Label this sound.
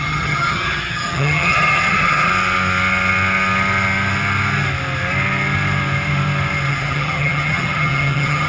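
snowmobile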